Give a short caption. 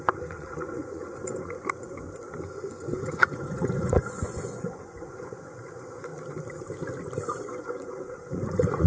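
Underwater sound of a scuba diver breathing through a regulator, exhaled air bubbling out in swells with scattered small clicks.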